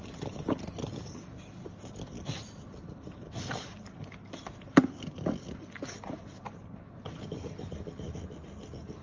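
A French bulldog puppy nosing about in a plastic bowl: irregular scraping and rubbing with scattered clicks and knocks, the sharpest about five seconds in.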